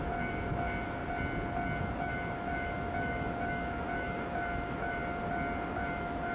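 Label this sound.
crossing bell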